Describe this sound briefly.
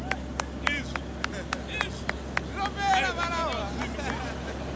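Steady low drone of a borehole drilling rig's engine running.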